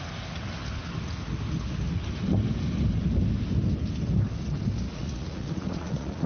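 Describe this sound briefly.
Thunderstorm.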